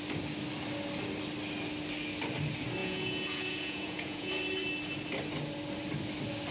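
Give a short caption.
CNC pipe bending machine at work, bending a metal tube: a steady hum of the machine running.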